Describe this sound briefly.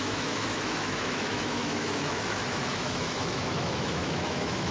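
A field of quarter midget race cars running laps together, their small single-cylinder engines making a loud, steady drone inside a large arena hall.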